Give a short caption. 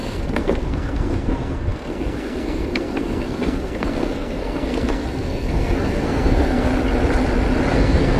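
Marin Mount Vision 8 mountain bike riding fast down a dirt singletrack: a continuous rumble of knobby tyres rolling over the trail, with the bike rattling and wind on the microphone.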